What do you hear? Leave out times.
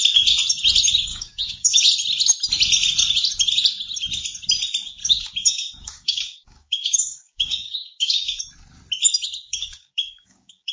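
A mixed flock of European goldfinches twittering, the 'batbata' call: rapid, overlapping high chirps.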